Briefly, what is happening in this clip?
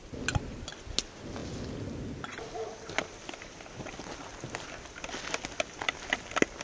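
A utensil beating a yogurt-and-egg mixture in a plastic bowl: fast, rapid clicking and tapping in runs.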